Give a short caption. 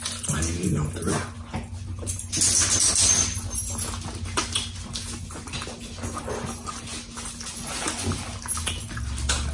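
A dog whimpering faintly now and then during quiet eating.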